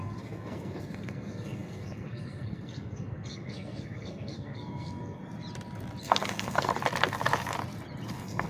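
Small birds chirping in short, quick notes. A little past the middle, a loud burst of crackling, rustling handling noise lasts about a second and a half, from hands working at the rock and soil in a plastic bonsai tray, and a single click follows.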